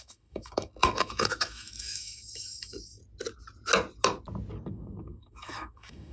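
A yellow clay disc with a piped clay border being handled and squeezed, giving sharp cracks and crackles. The loudest is a pair of snaps about three and a half seconds in.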